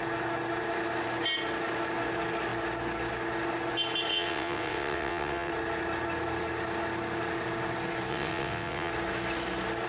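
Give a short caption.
Metal lathe running at a steady speed: a constant mechanical hum and whine holding several steady tones without change, with a few faint ticks.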